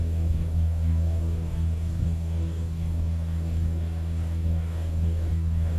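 A steady low hum with several unchanging pitches layered together.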